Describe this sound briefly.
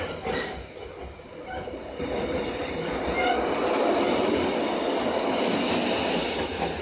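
Container wagons of a freight train rolling past close by.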